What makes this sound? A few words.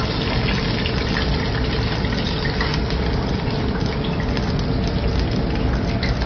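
frying oil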